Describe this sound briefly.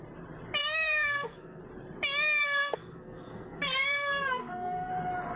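Domestic cat meowing repeatedly.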